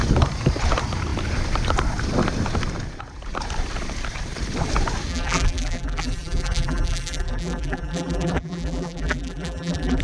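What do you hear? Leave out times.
Mountain bike descending a rough, wet dirt-and-gravel trail at speed, heard through an action camera's microphone: wind buffeting the mic with a heavy low rumble, over the clatter and knocks of the tyres and bike on stones and bumps.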